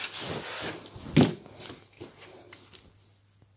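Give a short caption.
Foil-covered baren rubbed quickly back and forth over kozo paper on a wax-and-pigment plate, burnishing the paper to pull the print.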